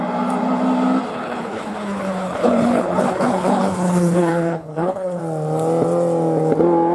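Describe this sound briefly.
Opel Kadett GTE Group 2 rally car's four-cylinder engine under hard acceleration.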